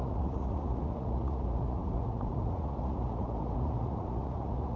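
Steady low wind noise buffeting the camera microphone, with water around a drifting kayak, holding an even level and no distinct knocks or clicks.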